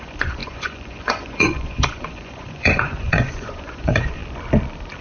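A string of about a dozen sharp clicks and light clinks at irregular intervals, the loudest a little before three seconds in: eating sounds as seafood-boil food is picked from a china plate with fingers and a metal fork.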